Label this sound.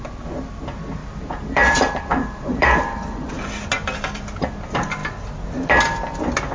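English wheel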